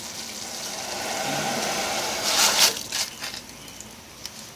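White sugar poured into a pot of just-boiling water: a soft hiss that swells to its loudest at about two and a half seconds, then falls away to a faint simmer.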